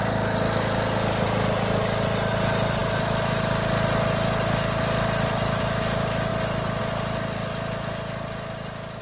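18.5 hp Briggs & Stratton Intek OHV single-cylinder engine of a riding lawn mower running steadily on its own, now that its fouled spark plug has been replaced. The sound fades out near the end.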